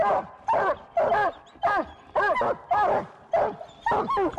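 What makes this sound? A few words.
dog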